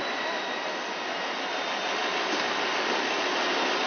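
Trains moving slowly through a covered station: a steady rumble and hiss with faint, steady high whines above it.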